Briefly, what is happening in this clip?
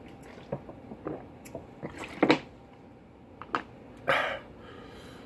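Drinking from a plastic bottle with a screw cap.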